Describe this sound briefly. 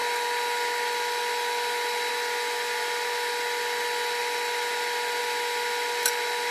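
Microwave oven running with a steady electrical hum.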